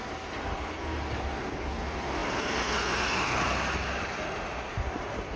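A vehicle driving past on a city street: its tyre and engine noise swells to a peak two and a half to three and a half seconds in, then fades, over a low rumble throughout.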